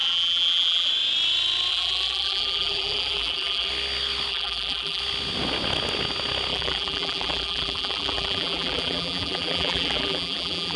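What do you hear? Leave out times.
Radio-controlled model helicopter heard from its own on-board camera.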